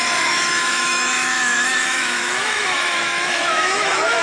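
Radio-controlled monster trucks racing on a dirt track, their motors whining and revving, the pitch rising and falling as they speed up and slow down.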